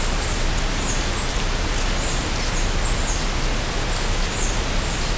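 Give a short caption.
Steady hiss from an Amcrest ATC-1201G trail camera's microphone, with faint, high-pitched chirps from a small bird repeating through most of it.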